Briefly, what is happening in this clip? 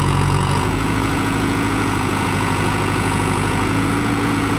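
JCB 3DX backhoe loader's diesel engine running steadily while the backhoe digs and swings loads of sand. Its note shifts and swells briefly a few times as the hydraulics take load.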